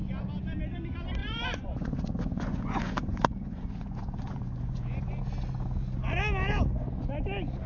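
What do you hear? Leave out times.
Cricket players calling and shouting across the field during a delivery, over a steady low hum.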